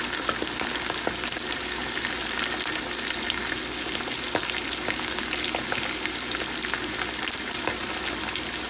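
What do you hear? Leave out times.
Two eggs frying in hot fat in a nonstick skillet.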